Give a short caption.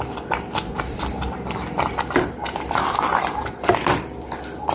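A steel spoon stirring raw chicken pieces into thick gravy in a pressure cooker pot: wet squelching, with irregular clinks and scrapes of the spoon against the pot.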